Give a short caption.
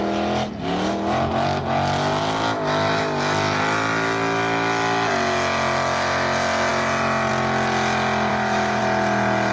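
A car engine idling low.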